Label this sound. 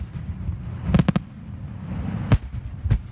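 fireworks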